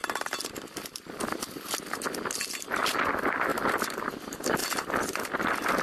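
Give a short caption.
A small brush scrubbing the carbon-fouled bore of a throttle body as petrol is squirted over it in a metal bowl.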